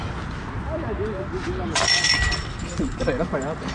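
A disc striking a metal disc golf basket about halfway through, a single sharp chink with a short metallic ring. Faint voices talk quietly around it.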